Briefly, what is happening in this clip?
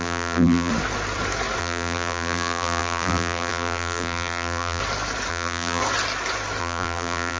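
Cooking oil poured into a hot kadhai of beef trotter masala.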